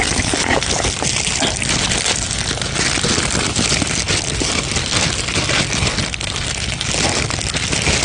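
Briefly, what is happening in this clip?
Dry grass rustling and crackling right against a phone's microphone, a dense, irregular run of small crackles.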